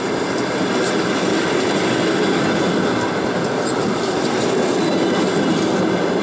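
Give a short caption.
Passenger train coaches rolling slowly past on departure: a steady rumble of steel wheels on the rails, with the clatter of wheels over rail joints.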